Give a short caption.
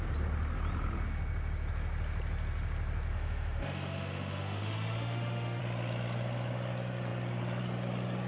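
A vehicle engine running steadily.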